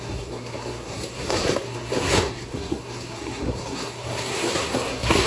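Soft rustling of a cloth dust bag being opened and pulled back off a handbag, with a few louder swishes about one and a half seconds in and near the end.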